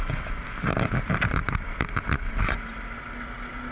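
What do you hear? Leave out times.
Go-kart engine running as the kart rolls down a gravel road.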